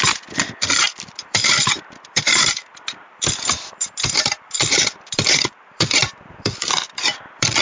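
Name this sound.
digging tool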